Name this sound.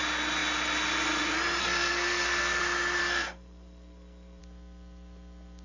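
power drill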